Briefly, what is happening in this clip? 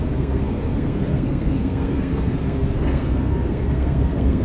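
Escalator running.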